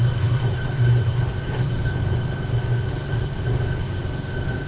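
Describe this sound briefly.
Steady low hum with a faint high whine above it, and a few faint clicks.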